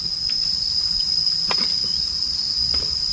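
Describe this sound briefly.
A steady, high-pitched insect chorus, an unbroken drone.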